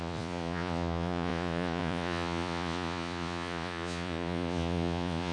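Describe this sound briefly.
Small waves breaking and washing up a pebbly shoreline.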